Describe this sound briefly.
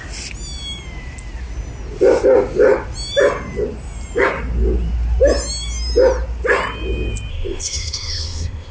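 Young kittens mewing over and over in short, high-pitched calls, several overlapping in quick clusters.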